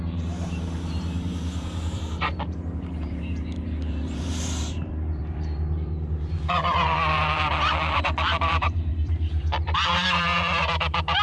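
Domestic geese of the grey greylag type giving two drawn-out, harsh honking calls in the second half, the first about two seconds long, the second shorter. Before them come two short hisses from the agitated birds.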